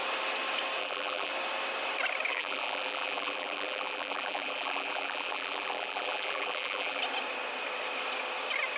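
Steady road and wind noise inside a 2025 Ram 1500 pickup's cabin at freeway speed, thin and without low rumble. There is a brief louder sound about two seconds in and a few light ticks near the end.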